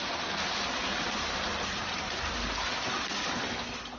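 Water pouring steadily from a tilted clear plastic tub into a styrofoam cooler, a continuous splashing rush that fades off near the end.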